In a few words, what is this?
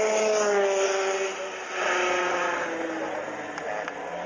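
kart engine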